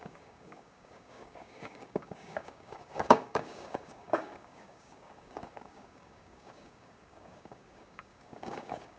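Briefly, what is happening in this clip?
Hands handling a small cardboard toy box with a clear plastic window, fingers picking at its edges and flaps: scattered clicks, taps and short rustles of card and plastic.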